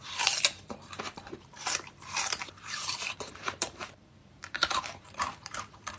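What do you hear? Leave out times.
Crisp, irregular crunching of a mouthful of watermelon rind being chewed.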